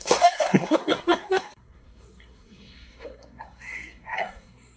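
Laughter in loud, rapid bursts for about two seconds. It is followed by a quieter room with a low steady hum and a few faint short vocal sounds.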